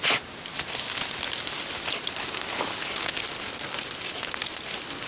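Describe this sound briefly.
Irregular small clicks and light metallic jingles, with grass rustling, as an Ibizan hound in a harness and leash noses and paws through the grass hunting mice.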